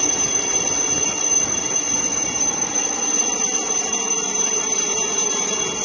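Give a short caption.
Military helicopter hovering low overhead: dense, steady rotor and engine noise with a constant high whine.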